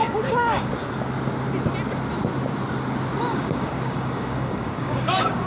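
Two sharp thuds of a football being kicked, about a second and a half apart, against distant shouting from players on the pitch.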